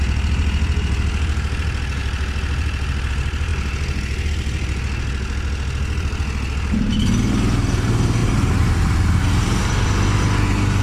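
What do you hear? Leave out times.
Predator 22 hp 670cc V-twin engine on a longtail surface-drive mud motor, idling steadily.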